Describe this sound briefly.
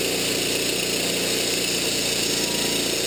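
Wood-Mizer LT15 portable bandsaw mill cutting through a western red cedar log. Its engine runs at a low idle.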